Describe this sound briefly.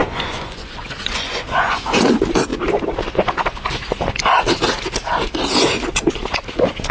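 Close-miked eating sounds: chewing with irregular wet mouth clicks and smacks.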